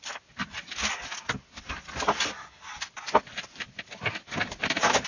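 Hands handling small parts and tools on a workbench: an irregular run of clicks, knocks and rustles, with one sharp knock about three and a half seconds in.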